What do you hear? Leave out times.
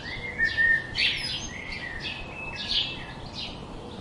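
Songbirds chirping and singing.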